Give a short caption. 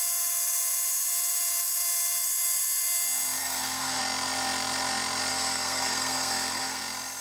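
Benchtop mini mill running with a steady high motor whine as an end mill cuts along the edge of an aluminum bar.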